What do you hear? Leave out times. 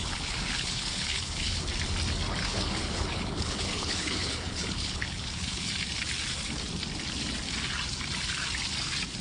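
Garden hose spraying fresh water over a Yamaha outboard motor, a steady splash and trickle on its cowling, lower unit, propeller and bracket, rinsing off salt water after use.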